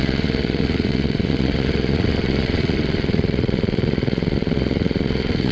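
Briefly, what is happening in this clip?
Royal Enfield Classic 500 single-cylinder engine, bored out with a 535cc kit and breathing through an aftermarket Hitchcocks exhaust, running at low road speed. The engine note is steady and loud, and eases off and picks up again a few times.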